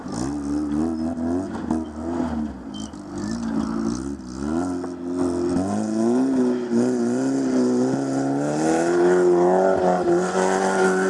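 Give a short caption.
Off-road 4x4's engine revving up and down unevenly under load.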